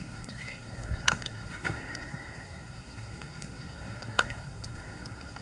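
Wooden ladle scooping thick rice porridge from a clay pot into a ceramic bowl, with a few sharp knocks of the ladle against the rims over a steady low background hum.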